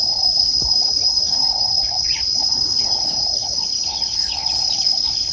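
Crickets trilling steadily on one high continuous note, with faint scattered lower chirps underneath. The sound cuts off suddenly near the end.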